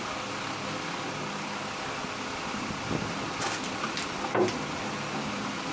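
Steady room noise, an even hiss with a faint hum like a fan, broken by a few light clicks and one sharper tap a little past the middle.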